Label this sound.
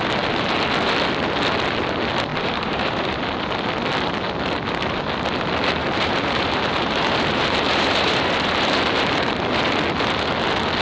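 wind noise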